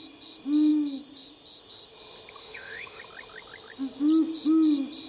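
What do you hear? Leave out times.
Great horned owl hooting: two phrases of deep hoots, each of about four notes with the last one longer.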